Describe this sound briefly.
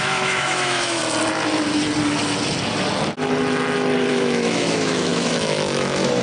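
Racing car engines running hard, with several long falling sweeps in pitch as cars pass and ease off. There are brief dropouts where the footage is cut.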